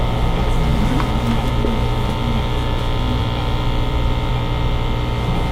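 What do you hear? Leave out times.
Steady electrical mains hum over quiet room tone.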